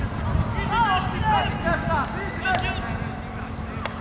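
High-pitched shouts from young footballers calling to each other during play, with a sharp knock, like a ball being kicked, close to three seconds in and another at the very end.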